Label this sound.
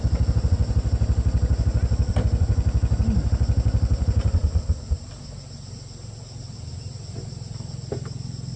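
engine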